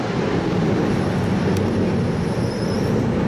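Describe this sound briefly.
Jet engines of departing airliners climbing out at takeoff power.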